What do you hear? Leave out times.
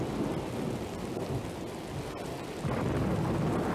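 Thunderstorm.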